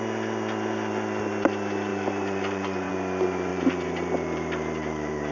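Mk2 Ford Escort rally car's engine running steadily at low revs, heard from inside the cabin, its pitch easing down slightly. A sharp knock about one and a half seconds in and a few lighter ticks.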